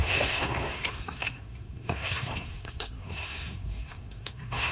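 Packaging rustling and a few light clicks and taps as small scrapbooking embellishments are handled and put aside.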